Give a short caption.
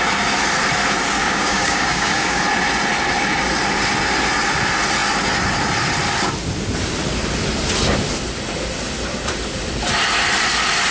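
GWR 'Large Prairie' 2-6-2T tank locomotive heard at close range: a steady loud hiss of steam over a low rumble.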